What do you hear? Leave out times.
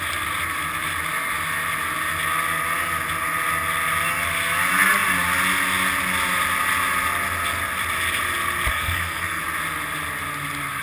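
Snowmobile engine running under way, its pitch rising and falling as the throttle changes.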